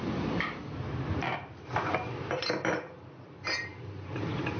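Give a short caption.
Kitchen clatter.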